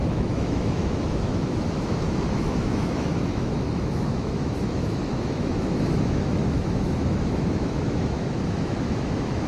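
Ocean surf breaking and washing up a sandy beach, a steady rush of water, with wind buffeting the microphone.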